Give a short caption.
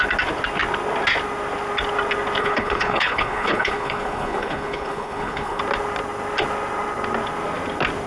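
Sharp metallic clicks and clunks of aerial-camera film magazines and their latches being handled and swapped.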